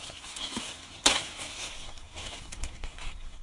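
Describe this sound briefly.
A hooked billhook-style blade chopping and trimming a green sugar cane stalk: irregular sharp cracks and knocks of the blade on the cane. Dry cane leaves crackle and rustle throughout.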